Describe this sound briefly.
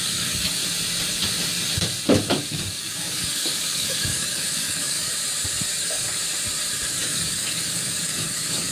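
Bathtub faucet running steadily into the tub, a constant hiss of water. A golden retriever's paws splash and dig in the water.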